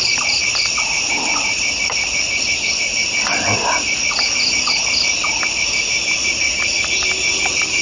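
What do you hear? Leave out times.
A night chorus of crickets and other insects, trilling and pulsing steadily at a high pitch. A few sharp clicks.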